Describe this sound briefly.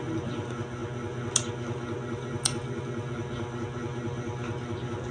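Steady low room hum.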